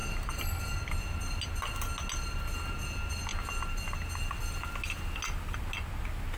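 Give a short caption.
Light metallic clicks and clinks as a steel piston pin is pushed through a new air-compressor piston and its connecting rod.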